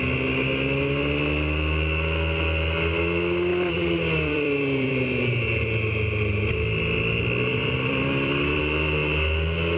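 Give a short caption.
YCF 125cc four-stroke pit bike engine at racing pace, heard onboard.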